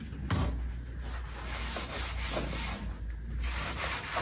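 A trigger spray bottle of isopropyl alcohol spritzes with a short sharp sound about half a second in. Then a paper towel rubs back and forth in scratchy strokes, wiping a surface down to degrease it.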